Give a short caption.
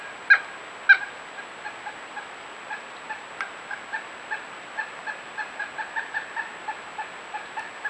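Pileated woodpecker calling: three loud, sharp notes in quick succession.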